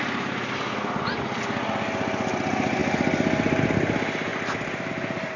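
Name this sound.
engine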